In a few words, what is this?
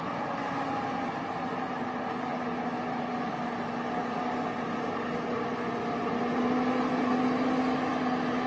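vehicle engine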